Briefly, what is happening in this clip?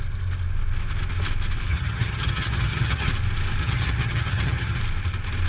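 Light aircraft's engine and propeller running steadily at low taxi power, a constant low drone while the plane rolls over grass.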